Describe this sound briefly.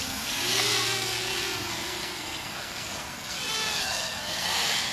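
Walkera F210 racing quadcopter's four brushless motors and propellers whining in flight, the pitch constantly rising and falling with the throttle.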